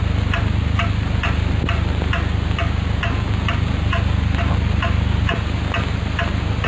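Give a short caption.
A clock ticking at an even, fairly quick pace.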